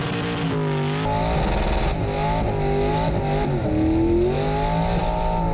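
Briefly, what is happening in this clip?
LS-swapped V8 of a Chevy S-10 burnout truck revving hard, its pitch rising and falling over and over.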